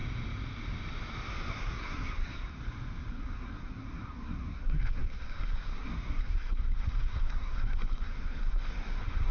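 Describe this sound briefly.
Surf breaking and washing ashore, with strong wind rumbling on the microphone.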